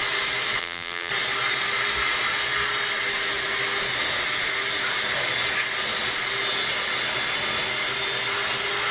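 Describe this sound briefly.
Mini shop vac running with a steady whine and hiss, its hose sucking dust out of a bathroom exhaust fan's metal housing.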